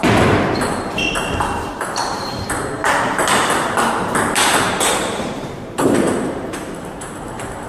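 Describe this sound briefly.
Table tennis rally.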